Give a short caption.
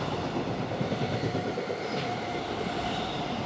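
Freight train container wagons rolling past at speed: a steady rumble and clatter with scattered sharp clicks as the wheels cross rail joints.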